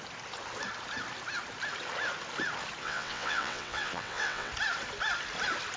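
A bird calling over and over, about two to three short rising-and-falling calls a second, starting about half a second in and stopping near the end, over the steady rush of a flowing stream.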